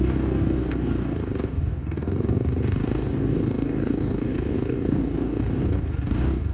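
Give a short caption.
The engine of a side-by-side off-road vehicle (UTV) running as it drives along a rough gravel track, with rattling and clatter from the ride.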